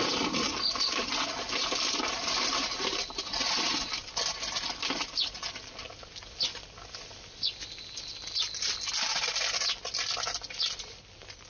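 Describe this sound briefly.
Small birds chirping.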